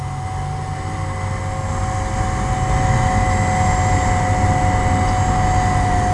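Blade 450 X RC helicopter in flight: its brushless electric motor and rotor give a steady high whine over a low rumble. It grows louder over the first three seconds, then holds.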